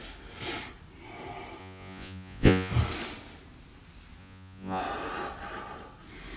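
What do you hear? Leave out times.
A man breathing hard from exertion.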